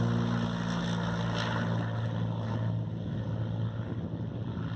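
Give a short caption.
Cessna 182 Skylane taking off: its piston engine and propeller drone at takeoff power, growing louder as it rolls past and dropping slightly in pitch as it goes by, with wind noise on the microphone.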